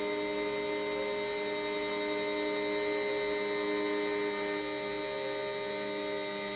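CNC router spindle running at speed while a 0.5 mm conical engraving bit carves lines into birch plywood: a steady whine made of several held tones.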